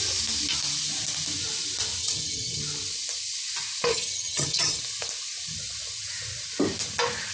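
Fennel seeds and whole spices (cinnamon, cloves, marathi moggu) sizzling in hot oil: a steady hiss broken by scattered sharp pops, the loudest about four and a half and seven seconds in.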